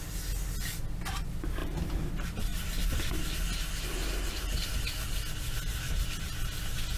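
Paper rubbed by hand over a sheet of paper laid on polymer clay, burnishing the clay surface smooth. Dry rubbing comes in several strokes, strongest about two and a half seconds in.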